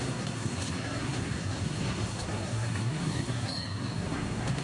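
Steady rumble of road traffic, with engines running, and a few light clicks.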